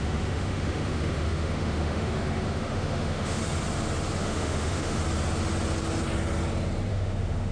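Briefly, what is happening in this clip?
Heavy truck engine pulling steadily under load on an uphill climb, with road noise.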